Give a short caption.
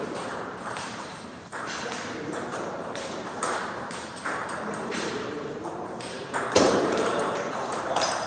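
Table tennis ball clicking off the table and the bats in quick exchanges, each click with a brief ping, with short gaps between points.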